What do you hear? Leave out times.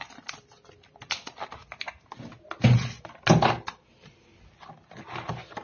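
Clear plastic blister tray of vaccine vials being handled and pried open.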